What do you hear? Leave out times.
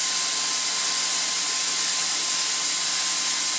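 Atlas Copco ZR90 VSD-FF oil-free rotary screw air compressor running steadily: an even hiss, strongest in the high end, with a faint steady whine underneath.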